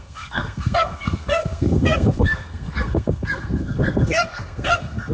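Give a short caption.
Pygmy goats bleating over and over, many short calls overlapping, over a low rumble.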